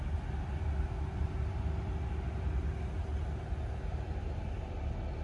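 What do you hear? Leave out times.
Steady low rumble of a double-decker bus running, heard from inside the upper deck.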